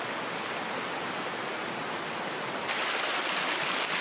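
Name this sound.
stream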